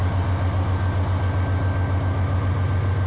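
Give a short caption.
Diesel-electric helper locomotive at the tail of a loaded iron-ore train.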